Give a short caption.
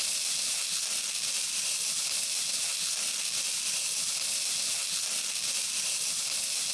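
Ground beef patties frying in oil in a lidded frying pan over low heat, giving a steady sizzle that slowly eases off.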